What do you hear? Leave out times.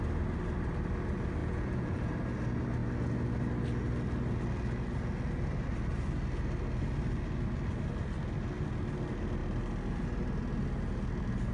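Steady low rumble and hum of a standing Class 170 diesel multiple unit with its engines idling, a few faint steady tones running through it.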